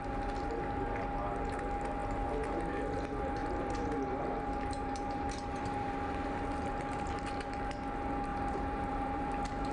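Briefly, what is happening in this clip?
A torrija (bread soaked in egg, sugar, cream and vanilla) frying in shallow hot oil in a small nonstick pan, sizzling steadily with many fine crackles and pops, with a steady tone humming along.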